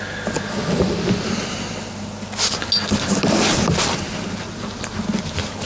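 A small dog sniffing and moving about on a bed, with soft rustling of the bedding. It is faint at first, then a run of rustles and light clicks comes in the middle.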